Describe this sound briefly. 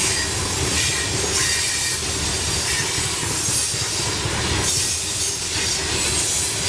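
Coal cars of a freight train rolling steadily past on steel wheels, with a high-pitched wheel squeal from the rails coming and going.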